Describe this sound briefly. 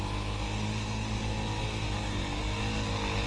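Dirt bike engine running hard under the rider, its pitch rising and falling as the throttle opens and eases over the dune.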